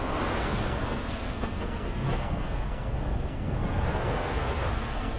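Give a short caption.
Rushing wind and sea wash on a fishing boat's deck, swelling and easing over a steady low motor hum.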